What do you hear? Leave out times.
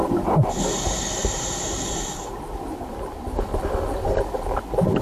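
Scuba diver breathing through a regulator: each breath is a short high hiss as the demand valve opens on the inhale.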